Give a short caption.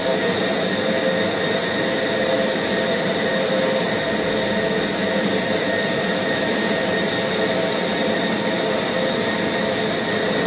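Electric meat band saw running steadily while its blade cuts through a block of pork: an even mechanical whine with several steady tones over a hiss, unchanging throughout.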